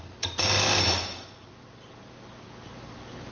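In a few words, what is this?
air hammer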